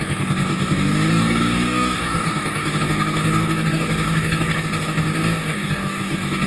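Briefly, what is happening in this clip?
Yamaha snowmobile engine running hard through deep snow.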